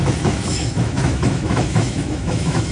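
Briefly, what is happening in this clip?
Container freight train of flat wagons rolling past at close range: a loud, steady rumble with a continuous clickety-clack of wheels over the rail joints.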